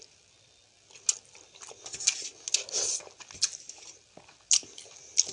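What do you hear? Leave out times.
Close-miked eating sounds of a person chewing mouthfuls of rice and fish curry eaten by hand, with many short sharp clicks and smacks.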